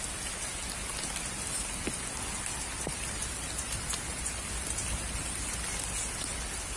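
Light rain falling: an even patter with scattered small drop ticks. A couple of sharper clicks stand out about one and a half and two and a half seconds in.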